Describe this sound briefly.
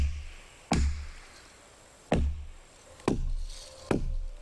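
Axe chopping at a felled pine log.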